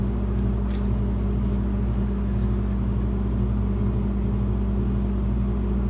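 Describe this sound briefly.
Steady low electrical hum with a faint even hiss: background room noise, broken only by a few faint light ticks.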